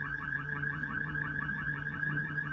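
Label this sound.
car alarm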